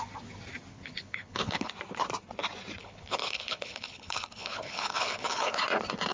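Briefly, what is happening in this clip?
Hard plastic toy food pieces clattering and being handled on a plastic cutting board, with scattered clicks.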